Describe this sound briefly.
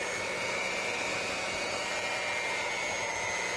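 Electric hand mixer running steadily, its twin beaters whirring through chocolate cake mix in a steel bowl.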